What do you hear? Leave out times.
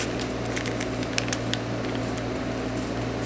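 Plastic Rubik's Cube being twisted by hand: irregular quick clicks and clacks as its layers are turned, over a steady low hum.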